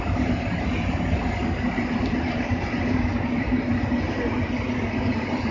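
Steady low rumble of a ro-ro passenger ferry's running machinery, with a constant hum over it.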